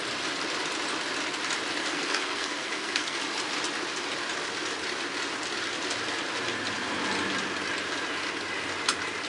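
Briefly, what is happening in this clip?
Model railway goods train rolling past on the layout track: a steady, fairly quiet hiss of wheels on rail with occasional light clicks.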